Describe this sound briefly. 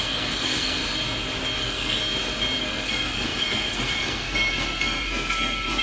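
Union Pacific Big Boy No. 4014 steam locomotive approaching under steam, with a continuous steam hiss.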